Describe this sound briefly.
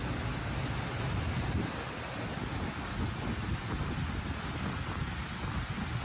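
Steady rush of a large waterfall heard close up from behind its falling curtain: water crashing into the plunge pool and a hiss of spray, with a low rumble that comes and goes.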